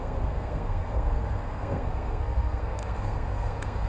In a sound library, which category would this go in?
Soundscapes > Indoors